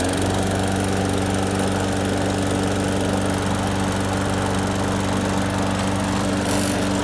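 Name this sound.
lawn mower engine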